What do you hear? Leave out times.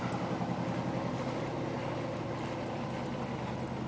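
A 4x4 truck's engine running steadily while driving, heard from inside the cab, with a few short knocks and rattles.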